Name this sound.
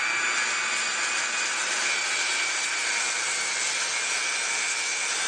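belt polisher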